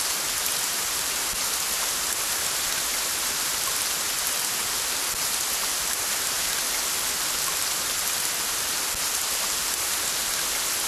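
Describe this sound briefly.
Steady rain falling, an even hiss of drops that holds unchanged throughout.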